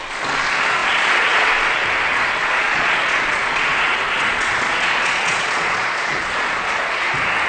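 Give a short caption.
Audience applauding steadily.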